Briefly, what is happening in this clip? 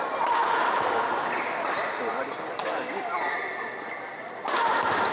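Badminton rally: sharp smacks of rackets on the shuttlecock, with shoe squeaks on the court floor and a murmuring crowd.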